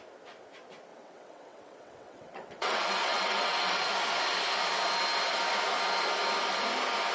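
Shop vacuum switched on about two and a half seconds in, then running steadily with a whine as its hose nozzle is worked over the tabletop. A few light clicks and taps come before it starts.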